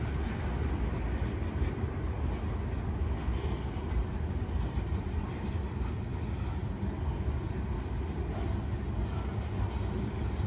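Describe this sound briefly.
Freight train rolling past: a steady rumble of wheels on the rails that holds at an even level throughout.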